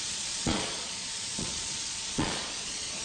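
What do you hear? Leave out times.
Airless spray gun hissing steadily as it sprays black oil undercoating onto a truck's underside.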